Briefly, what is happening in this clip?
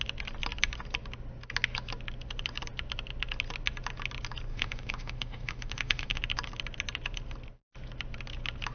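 Typing on a Keychron Q10 aluminium Alice-layout mechanical keyboard with hand-lubed switches (nylon housings, POM stems) and Krytox 205g0-lubed stabilizers.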